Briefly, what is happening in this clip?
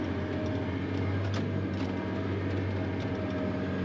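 Dump truck engine running steadily under way, heard from inside the cab.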